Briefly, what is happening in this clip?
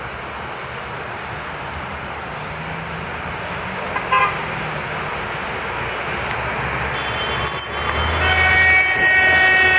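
Busy street traffic.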